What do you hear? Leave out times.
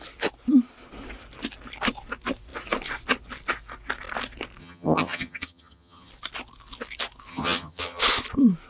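Close-miked crunching and chewing as king crab meat coated in crushed hot Cheetos is bitten and eaten. A few short, falling 'mm' hums come between bites.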